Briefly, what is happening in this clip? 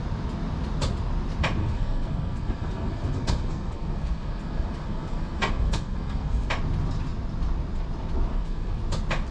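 Streetcar running along its rails: a steady low rumble with frequent sharp, irregular clicks and rattles.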